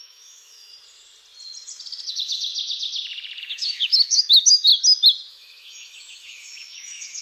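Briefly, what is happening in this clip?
Songbirds chirping and singing.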